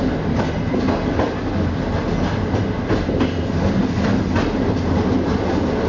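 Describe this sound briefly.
Passenger train running along the line: steady rumble of wheels on rail with irregular clickety-clack of the wheels passing over rail joints, and a low hum under it.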